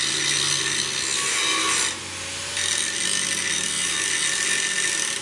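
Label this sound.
angle grinder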